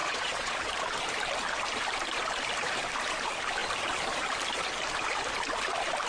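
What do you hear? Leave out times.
Brook running: a steady rushing trickle of flowing water.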